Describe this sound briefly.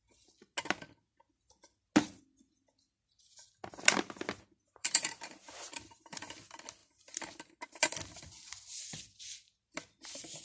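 Handling noise from a hair dryer, its cord and its cardboard box being moved about: irregular rustling and scraping with scattered sharp knocks.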